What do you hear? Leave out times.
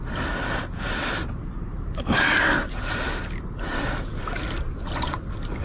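A man breathing hard from exertion, gasping and wheezing in quick repeated breaths.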